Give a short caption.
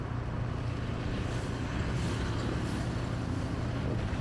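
Road traffic noise.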